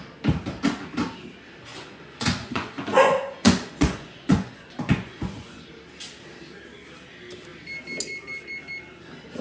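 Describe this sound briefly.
Irregular clicks and knocks of a measuring spoon and utensils tapping against a mixing bowl while flour is spooned in.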